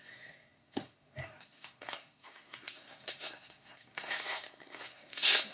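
Stickers being shuffled with light clicks and taps, then a sealed sticker packet's wrapper crinkling and tearing as it is ripped open by hand, in two louder rips past the middle.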